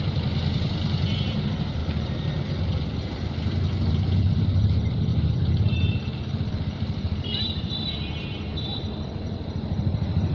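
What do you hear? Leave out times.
Diesel locomotive engine running at a distance with a low, pulsing rumble.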